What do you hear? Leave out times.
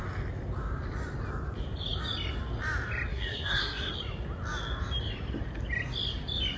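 A flock of crows cawing again and again, several birds calling over one another.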